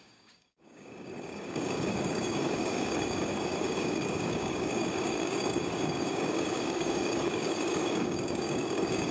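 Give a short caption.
Great Orme Tramway's steel haulage cable running over the track pulleys between the rails.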